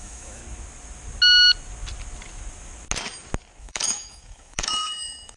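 A shot-timer start beep, then, about a second and a half later, a Glock pistol fires five quick shots at steel plates. Thin ringing trails after several of the shots as the steel plates are hit.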